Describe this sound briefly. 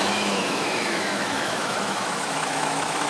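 A large coach's 13-litre-class turbocharged inline-six diesel engine idling steadily.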